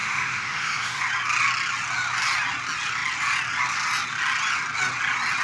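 A large flock of demoiselle cranes calling all at once: a dense, unbroken chorus of many overlapping croaking calls.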